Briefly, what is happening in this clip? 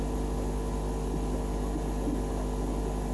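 Steady hum of aquarium equipment, holding several constant tones, with a few faint ticks now and then.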